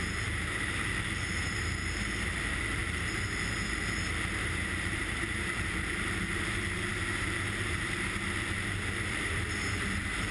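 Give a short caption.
Light aircraft engine running steadily in flight, one constant drone that holds its pitch throughout.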